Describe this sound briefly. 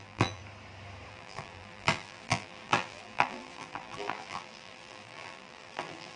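Kitchen knife chopping cooked chicken on a plastic cutting board.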